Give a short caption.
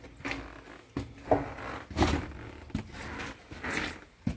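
Irregular scuffs and crunches of someone moving over a loose, stony rock floor.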